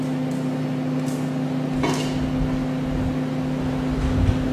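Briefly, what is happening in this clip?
A steady machine hum with two low tones, broken by a few brief soft rustles or knocks.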